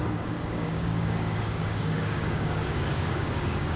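Steady background traffic noise with a low engine hum.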